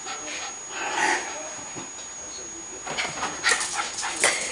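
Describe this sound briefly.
Cairn terrier panting.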